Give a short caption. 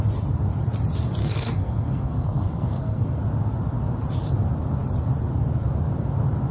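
Crickets chirping, a short high chirp repeating steadily, over a steady low rumble of background noise.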